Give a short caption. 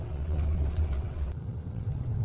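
Steady low rumble and road noise heard from inside a moving road vehicle travelling on a motorway.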